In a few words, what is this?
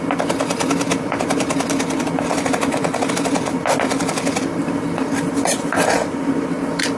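knife chopping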